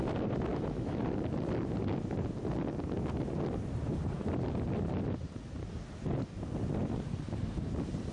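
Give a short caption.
Strong, gusty wind buffeting the microphone.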